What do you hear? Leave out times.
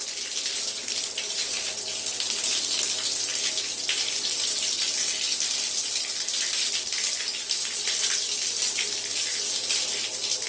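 Water running steadily from a tap into a bathtub, a continuous hiss, with a faint steady hum beneath it.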